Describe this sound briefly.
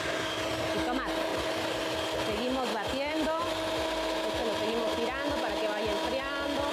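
A Hamilton Beach electric hand mixer runs steadily at high speed, its beaters whipping chilled cream in a glass bowl until it thickens.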